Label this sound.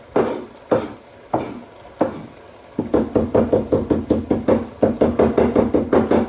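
knife chopping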